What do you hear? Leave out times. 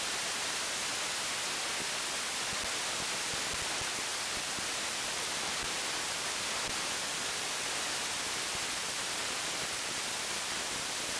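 Mountain bike riding fast down a leaf-covered forest trail: a loud, steady rushing hiss of wind on the microphone mixed with tyre and trail noise.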